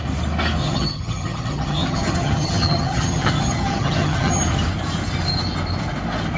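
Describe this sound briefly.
Crawler bulldozer's diesel engine running steadily as the machine works.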